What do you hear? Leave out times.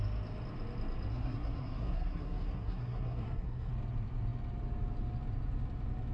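John Deere 6930 tractor's six-cylinder diesel engine running steadily, pulling a Väderstad Cultus 350 cultivator, with a faint whine that wavers in pitch over the engine note.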